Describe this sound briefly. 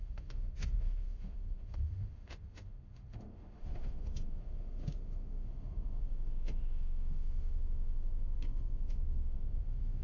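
A few sharp clicks and rattles as a car seat belt is pulled across and fastened.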